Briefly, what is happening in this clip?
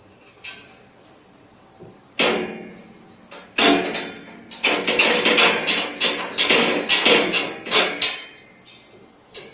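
Metal sliding bolt latch and wire cage door rattling and clanking as a cat paws at the latch.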